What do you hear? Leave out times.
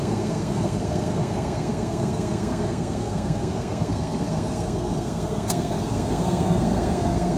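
Steady vehicle engine and road noise heard from inside a slowly moving car.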